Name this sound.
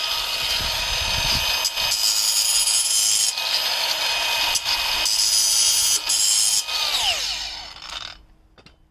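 angle grinder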